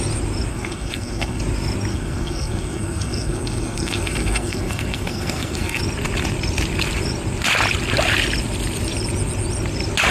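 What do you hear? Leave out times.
Insects chirping steadily in a rapid, even rhythm, with a few brief rustles and knocks from the grass close by.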